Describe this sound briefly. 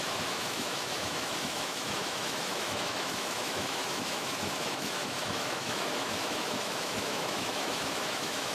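Heavy rain pouring down on a car's roof and windows, a loud, steady rush.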